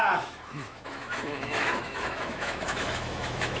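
A shout dies away, then for about three seconds only quieter breathing and straining from armwrestlers locked in a match, with a few light clicks and a low hum near the end, before a rising shout begins.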